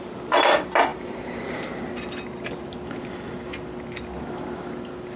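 Two sharp metal clinks of steel latch parts and a bolt knocking together, about half a second apart, followed by faint small clicks and rubs of the parts being handled.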